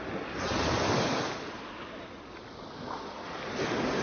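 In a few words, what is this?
waves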